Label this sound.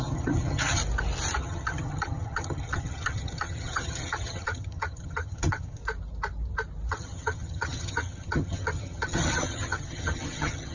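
ticking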